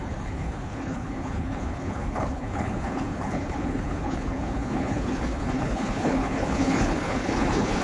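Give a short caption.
EF65 electric locomotive hauling two Chiki 5200 flat wagons past at low speed.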